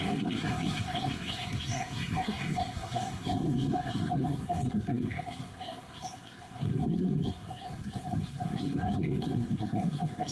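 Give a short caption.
Outdoor tree-canopy ambience: birds chirping with many short high calls over a steady, rapidly pulsing trill that runs on at one pitch.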